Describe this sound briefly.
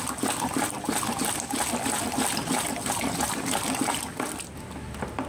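A stick stirring thick carbopol gel by hand in a plastic bucket: quick, irregular sloshing and scraping against the bucket wall.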